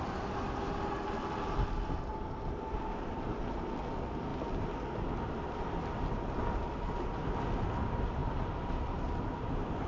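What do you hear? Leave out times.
E-bike tires humming on wet pavement under a steady rush of wind and road noise while riding.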